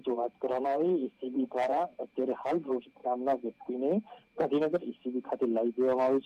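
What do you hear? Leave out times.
Continuous narration by a voice heard over a phone line, thin and cut off in the highs, over a faint steady high tone.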